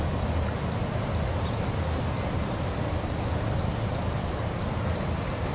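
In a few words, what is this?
bird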